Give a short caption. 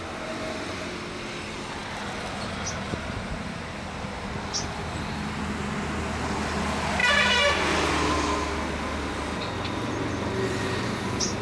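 Steady low rumble of road traffic.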